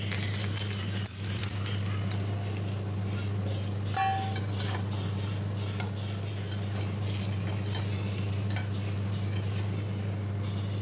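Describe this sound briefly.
Paniyaram frying in oil in a multi-cup paniyaram pan, a steady sizzle, while a metal spoon scrapes and clinks against the pan's cups as the cooked paniyaram are turned and lifted into a steel bowl.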